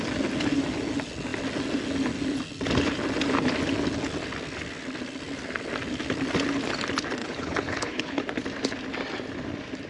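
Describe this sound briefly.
Ibis Ripley mountain bike rolling fast down a dirt singletrack.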